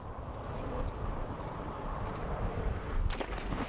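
Steady wind rumble on the microphone, then about three seconds in a person belly-flops into lake water with a loud splash.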